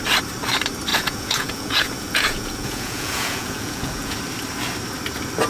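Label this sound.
moka pot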